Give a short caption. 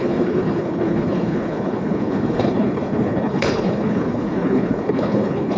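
Steady murmur of a busy playing hall, broken by about six sharp clicks and knocks at irregular spacing: chess pieces set down on a wooden board and chess clock buttons pressed as moves are made.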